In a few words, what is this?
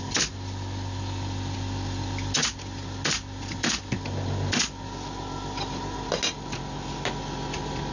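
nail gun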